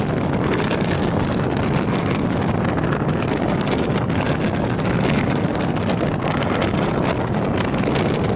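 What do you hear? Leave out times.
Passenger train running at speed: a steady rumble of the coach on the track mixed with wind buffeting the microphone held outside the coach.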